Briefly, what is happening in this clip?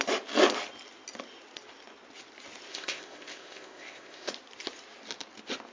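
Cardboard box being opened by hand.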